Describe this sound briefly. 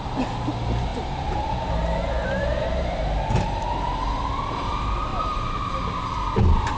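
An emergency vehicle siren wailing, slowly rising and falling in pitch, over steady street background noise.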